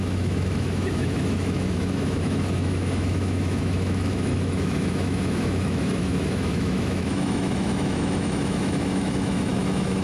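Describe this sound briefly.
Small propeller plane's engines droning steadily, heard inside the cabin: a low hum with a thin high whine above it. The drone jumps in level and tone a few times, where clips are cut together.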